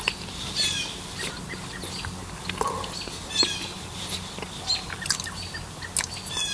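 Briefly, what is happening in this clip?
Birds chirping outside, with short scattered calls throughout, over soft chewing clicks from someone eating pizza close to the microphone. A low steady hum runs underneath.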